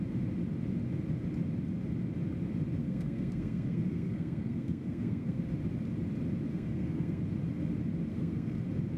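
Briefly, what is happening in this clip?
Steady cabin noise of a Boeing 737-800 in flight, heard from a window seat over the wing: its CFM56-7B turbofan engines and the rushing air make a constant low drone, with a faint steady whine above it.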